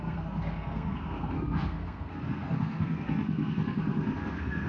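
A motor vehicle's engine idling steadily on the street, with a single click about two seconds in.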